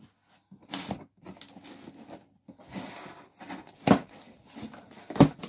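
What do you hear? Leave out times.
Cardboard shipping box being opened by hand: packing tape slit and torn, flaps pulled open and the contents handled, with cardboard rustling and scattered knocks.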